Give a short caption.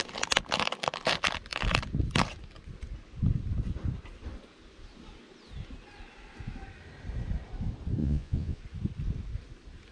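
A knife and hands working on a wooden stingless-bee hive: many clicks and crackles as the sticky propolis seal between the honey super and the box below is cut and pried apart, with duller wooden knocks and handling thumps as the box is worked loose and lifted off.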